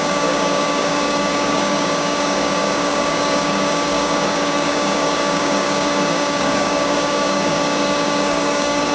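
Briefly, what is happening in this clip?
Water tunnel's pump motor running steadily: a constant mechanical hum with several fixed tones over an even rushing noise.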